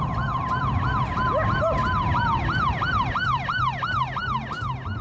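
Emergency-vehicle siren in a fast rising-and-falling yelp, about three to four sweeps a second. A steady held tone under it stops about halfway through.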